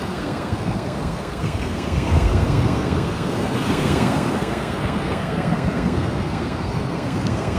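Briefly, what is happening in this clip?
Small sea waves breaking and washing up a sandy beach in a steady wash that swells and eases as each wave comes in.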